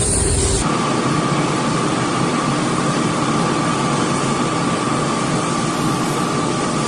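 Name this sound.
spray gun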